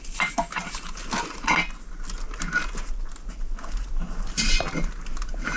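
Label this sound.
metal tools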